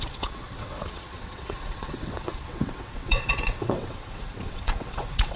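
Pork chops sizzling on a tabletop grill pan: a steady hiss with scattered sharp crackles and pops. About three seconds in there is a short ringing clink.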